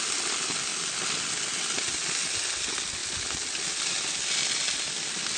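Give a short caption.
BBQ-sauced chicken pieces sizzling on a grill grate: a continuous hiss of fat and sauce that swells and fades, with a few sharp pops.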